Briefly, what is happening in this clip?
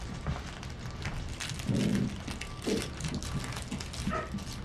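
A pack of puppies scuffling and play-fighting over a toy, paws and bodies shuffling on a padded mat.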